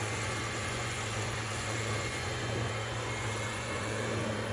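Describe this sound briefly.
Stihl backpack leaf blower's two-stroke engine running steadily at high speed, with a constant rush of air from the nozzle.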